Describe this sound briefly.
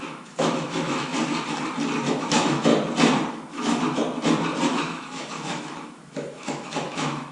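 Flat screwdriver chipping and scraping away textured ceiling at the edge of an electrical box.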